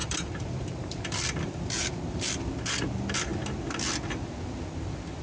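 Ratchet wrench on a long socket extension clicking in short bursts, about two a second, as it is worked back and forth to loosen a fastener under the car.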